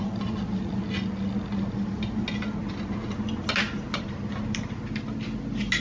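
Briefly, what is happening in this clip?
Scattered clicks and knocks from the telescoping tripod stand of a work light being handled and adjusted, its legs, column and locking parts clacking together.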